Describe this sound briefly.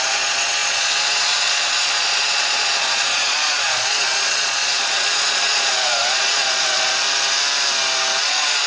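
Echo DCS-5000 56-volt cordless chainsaw with a low-profile Oregon S62 chain on a narrow 18-inch bar, running at full speed while cutting down through a log in one long steady cut.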